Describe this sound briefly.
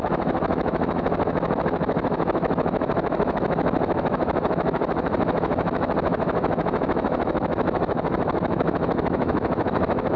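Steady helicopter engine and rotor noise, an unbroken mechanical din with a constant hum of engine tones underneath.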